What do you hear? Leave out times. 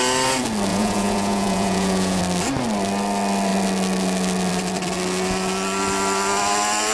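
350cc classic racing motorcycle engine at race speed, heard from on board: the revs climb and fall with the throttle, with a quick pitch jump at each gear change about half a dozen times. Wind noise and crackling from a damp camera microphone lie over it.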